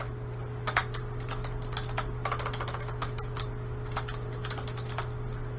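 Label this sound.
keyboard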